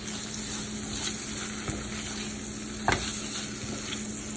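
Yellowfin tuna, onions and spices sizzling in oil in a frying pan while a spatula stirs them, scraping the pan now and then, with one sharper scrape about three seconds in.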